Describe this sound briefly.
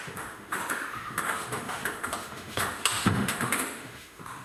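Table tennis balls clicking off bats and tables in quick, irregular succession, from rallies at several tables at once, with indistinct voices in the background.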